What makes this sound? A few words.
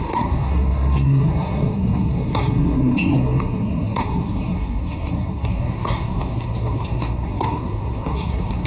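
tennis ball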